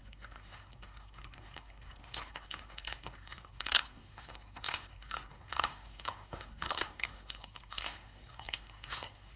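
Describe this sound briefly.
A dog crunching and chewing hard scorched-rice crust (nurungji): a fast, irregular run of sharp crunches.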